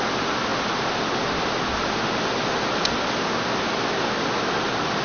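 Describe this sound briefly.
Steady even hiss.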